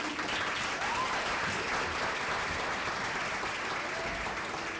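Audience applauding steadily, many hands clapping at once, with a few short calls heard through the clapping.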